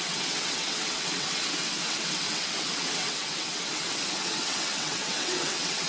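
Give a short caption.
Compressed-air spray gun hissing steadily as it sprays water-based silver basecoat onto an alloy wheel.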